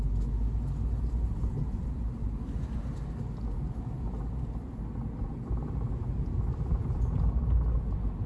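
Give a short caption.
Car driving along a road, recorded from an onboard camera: a steady low rumble of tyres and engine.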